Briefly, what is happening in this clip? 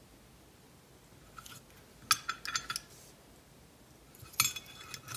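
Small metal lock parts clicking and clinking against each other and a metal parts tray as a Kwikset SmartKey cylinder is taken apart.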